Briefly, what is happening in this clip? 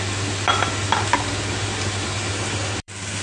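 A slotted spoon clicking a few times against a stainless steel pot while foam is skimmed off a boiling stew, over a faint bubbling.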